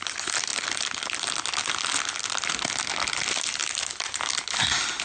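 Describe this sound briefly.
Thin plastic packaging crinkling and crackling as hands work open a white poly mailer bag and pull out the wrapped item.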